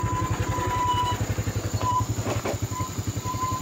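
Motorcycle engine idling with a steady, rapid, even putter while stopped.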